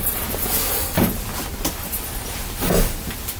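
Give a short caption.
Handling noises at a wooden workbench: a few separate knocks and a duller thud as things are set down and moved, with light rustling between.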